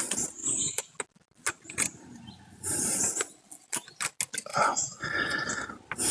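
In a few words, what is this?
breathing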